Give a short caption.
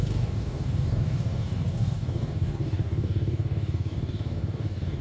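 A motor vehicle's engine running with a steady low drone.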